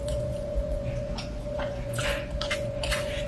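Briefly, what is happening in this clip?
A plastic fork scraping and clicking against a disposable bowl while scooping rice.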